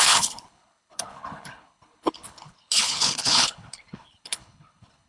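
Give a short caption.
Socket ratchet wrench clicking in short bursts as it runs down the bolts of a Honda Twister's clutch-side engine cover.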